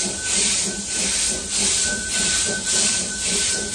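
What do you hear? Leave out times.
Small coal-fired steam locomotive chuffing at a steady slow pace.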